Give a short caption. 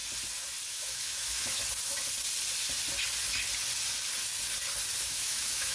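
Shrimp sizzling as they fry in butter in a pot, stirred and tossed with a spatula.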